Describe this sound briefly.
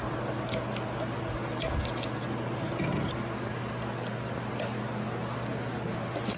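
Light metal clicks and scrapes as a screwdriver pries a snap ring out of a Powerglide clutch drum.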